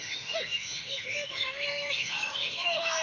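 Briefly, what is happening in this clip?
Many caged green leafbirds (cucak hijau) singing at once: a dense, unbroken chorus of rapid high chirps and twitters, with lower drawn-out whistled notes that bend in pitch.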